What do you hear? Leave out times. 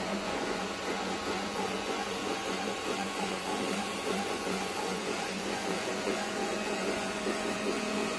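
Steady machine whir with a constant hum tone, as from a small electric motor or fan running.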